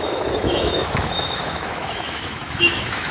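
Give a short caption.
Steady rumble of road and wind noise from riding along a city street in traffic.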